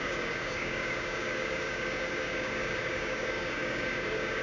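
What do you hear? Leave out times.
Heavy-duty tow truck's engine running steadily to power its hydraulic knuckle-boom crane as the winches lower a suspended school bus, with a steady high-pitched whine over the engine noise.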